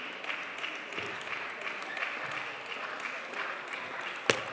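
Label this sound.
table tennis ball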